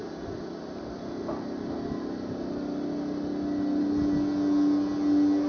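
Czech Railways class 163 electric locomotive creeping along the platform, giving a steady humming tone that grows louder as it comes closer.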